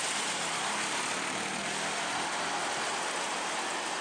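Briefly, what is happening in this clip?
Heavy diesel cargo trucks passing on a highway: steady engine and tyre noise.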